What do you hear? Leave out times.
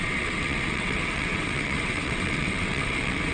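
Helicopter cabin noise in cruising flight: the engine and rotors running as a steady drone with a steady high whine over it.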